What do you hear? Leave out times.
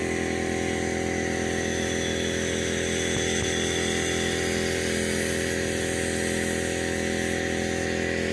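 Pancake air compressor running steadily, feeding an air spray gun that hisses as it sprays paint onto steel pipe fence.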